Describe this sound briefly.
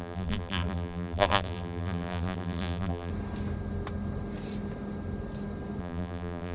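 Steady low hum of a car at rest, heard inside the cabin.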